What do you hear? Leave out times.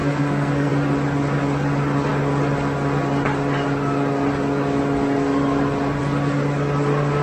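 Bicycle on an indoor trainer.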